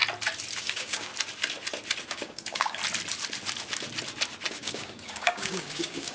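Liquid splashing and dripping as wet hands dab and rub ñandutí lace stretched on a wooden frame, in a quick, irregular patter of small splats.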